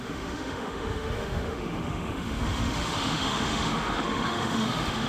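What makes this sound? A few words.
vehicle engine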